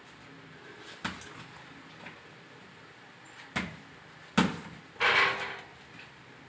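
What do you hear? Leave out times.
Fist blows on a whole green coconut resting on a concrete floor: a run of about seven sharp thuds at uneven intervals.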